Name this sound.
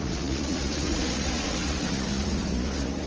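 airplane engine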